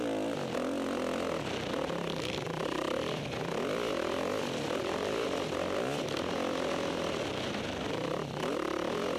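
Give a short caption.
Motocross bike engine heard up close from the rider's own bike, revving up and down continuously as it is ridden hard round a dirt track.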